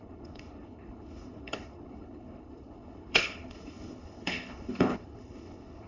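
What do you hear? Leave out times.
Metal clicks from needle-nose pliers working the shift-cable fitting on a bicycle gearbox. A faint click comes first.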